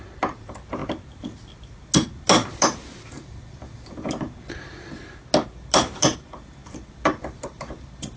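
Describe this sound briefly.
Small ball-peen hammer tapping a pin punch to drive the pins out of a Keymark small-format interchangeable lock core.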